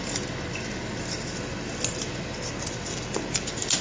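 Small folded slips of sticky-note paper being handled and unfolded by hand: faint, scattered crisp paper crackles and ticks, the sharpest one just before the end.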